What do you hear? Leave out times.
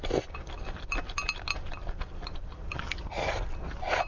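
Close-miked eating sounds: wooden chopsticks clicking and scraping against a glass bowl while noodles are slurped and chewed, in irregular short bursts.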